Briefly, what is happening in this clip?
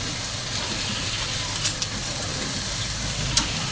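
Beef sizzling on a charcoal grill with a steady hiss, with a few sharp clicks of metal tongs against the grill grate as the meat is turned.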